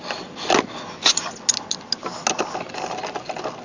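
Socket wrench and extension working the front suspension link nut of a Hero Pleasure scooter, giving irregular sharp metallic clicks and clinks. The loudest click comes a little under a second in, and a quick run of clicks follows between one and two seconds.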